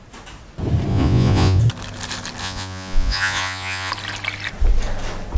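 Quick succession of kitchen sounds: a low rumble, then a steady low hum, then water running or splashing for about a second starting around three seconds in, with low thumps near the end.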